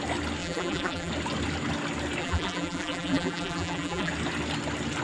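Small, fast-flowing stream running steadily with a continuous trickling rush of water.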